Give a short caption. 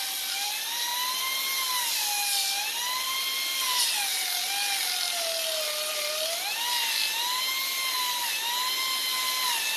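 Pneumatic 1-inch belt sander running against the edge of a pine board: a steady whine over hissing air, its pitch dipping and recovering again and again as the belt is pressed into the wood and eased off.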